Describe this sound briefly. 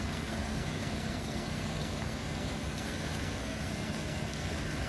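A steady low mechanical hum from a running motor, holding an even drone without change.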